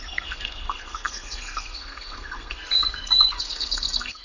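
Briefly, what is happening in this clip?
Several birds chirping and trilling.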